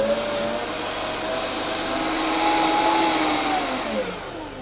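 Optimum 9900 high-speed blender running with its jug half full of water to clean it. The motor whine climbs as it speeds up, holds, then falls away about four seconds in as it is turned down.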